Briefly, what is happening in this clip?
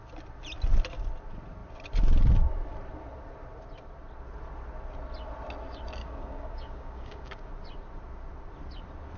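Great tits pecking and tapping at sunflower seeds in a wooden feeder tray, a run of small irregular clicks.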